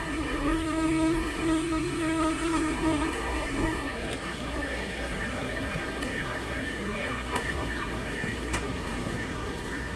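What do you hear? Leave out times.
EP20 electric locomotive pulling a passenger train away from the platform.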